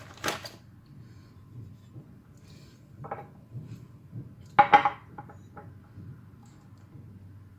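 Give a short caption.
Kitchenware clinking and knocking.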